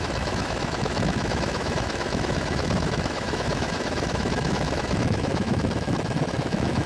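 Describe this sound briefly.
Helicopter rotor and engine noise heard from inside the cabin.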